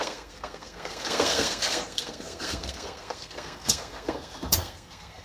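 A foam packing insert is scraped and lifted out of a new washing machine's plastic tub, with a rustling scrape about a second in and two sharp knocks near the end.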